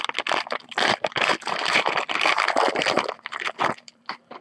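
Plastic wrapper of a Panini Prizm basketball hanger pack crinkling and tearing as it is ripped open by hand. The dense crackling lasts about three seconds, then gives way to a few faint ticks.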